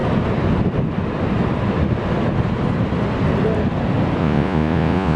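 Steady, unbroken rush of Niagara's Horseshoe Falls: a vast volume of water pouring over the curved brink and crashing into the basin below, heavy in the low and middle range.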